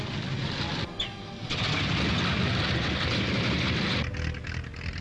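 Aircraft piston engines running, heard as a dense, steady noise on an old film soundtrack. It gets louder about one and a half seconds in and drops back near the end.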